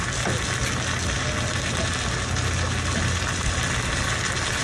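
Chicken curry mixture sizzling steadily in a frying pan over a low hum, with one short click under half a second in.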